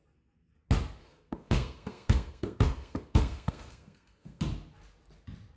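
A series of irregular thumps and knocks, about two a second, beginning about half a second in after a brief near silence.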